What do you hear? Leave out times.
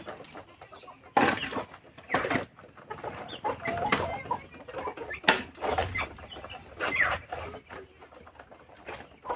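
Wooden planks and scraps knocking and clattering as they are picked up off a pile, with chickens clucking.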